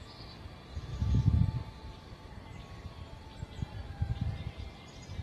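Wind buffeting the microphone in irregular low rumbles, the strongest about a second in, over faint bird chirps and insect sounds.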